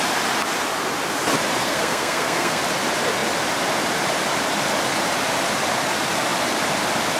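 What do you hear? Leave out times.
Steady, even rush of water pouring over a large waterfall.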